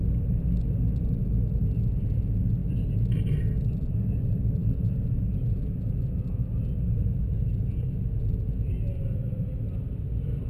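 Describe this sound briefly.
Nissan GT-R's twin-turbo V6 heard from inside the cabin, running at idle and low speed with a steady low rumble.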